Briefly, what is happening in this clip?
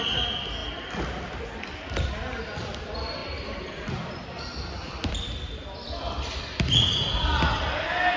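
Indoor volleyball play on a wooden court in a large, echoing sports hall: the ball being struck and bouncing on the floor, with players calling and shouting.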